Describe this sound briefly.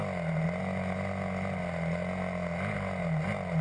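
Yamaha YZ250F four-stroke single-cylinder dirt bike engine running under load, its pitch dipping and climbing again and again as the throttle is eased off and reopened.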